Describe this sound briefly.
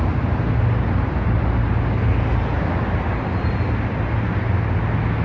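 Steady highway traffic noise, an even rush of tyres and engines with no single vehicle standing out.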